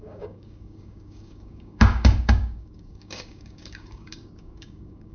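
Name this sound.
egg cracking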